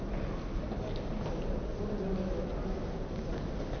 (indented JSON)
{
  "title": "Ljubljana main station - walk through pedestrian tunnel",
  "date": "2012-11-07 14:50:00",
  "description": "walk in pedestrian tunnel at Ljubljana main station\nSony PCM D50, DPA4060)",
  "latitude": "46.06",
  "longitude": "14.51",
  "altitude": "297",
  "timezone": "Europe/Ljubljana"
}